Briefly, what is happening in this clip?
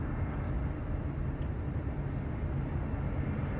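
Steady low rumble of airport noise: distant jet airliners on approach to land, blended with road traffic below.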